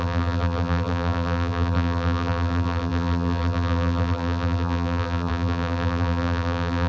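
LG F13D9NC front-loading washing machine in its final spin: the drum turning at steady speed with a constant motor hum and whine over the rush of the spinning drum.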